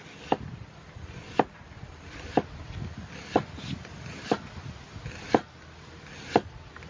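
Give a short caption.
A cleaver slicing through an onion into a thick wooden chopping block.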